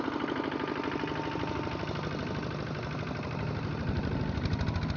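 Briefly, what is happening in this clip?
Single-cylinder diesel engines of two-wheel walking tractors, Kubota ZT155 type, running under load with a knocking chug as they drag trailers through mud.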